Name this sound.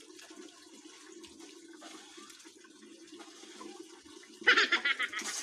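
water splashing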